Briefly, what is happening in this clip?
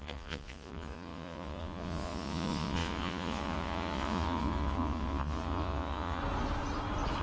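Road traffic.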